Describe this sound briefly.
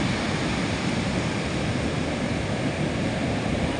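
Ocean surf breaking and rushing steadily, with wind buffeting the microphone.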